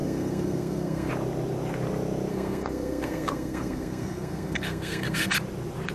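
Footsteps and scuffs on a rough path with camera handling, a few isolated ones early and a cluster about four and a half seconds in, over a steady low drone that fades near the end.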